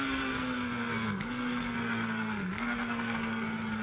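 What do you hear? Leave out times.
Yamaha R1 sportbike's inline-four engine heard onboard at track pace.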